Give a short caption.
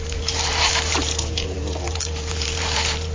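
A steady low hum with a faint constant whine, under short swishing water and handling noises from the boat, with one sharp click.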